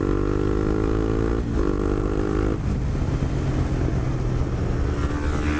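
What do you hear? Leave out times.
Honda CBR sport bike with a Yoshimura aftermarket exhaust under way, its engine note climbing in pitch as it accelerates, with several short breaks at the gear changes.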